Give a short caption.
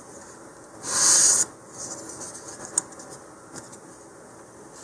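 150-grit sandpaper rubbing lightly along the edges of thin balsa fins in short, irregular strokes, knocking off the small nubbins left where the fins were cut free.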